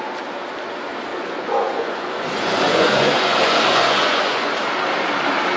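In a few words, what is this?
car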